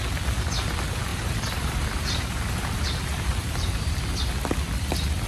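Steady rain falling on the grass and trees, with a small bird repeating a short, high, falling call about once every three-quarters of a second. A few footsteps on wet ground near the end.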